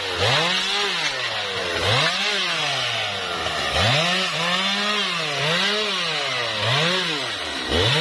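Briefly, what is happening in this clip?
Husqvarna 395 XP two-stroke chainsaw idling.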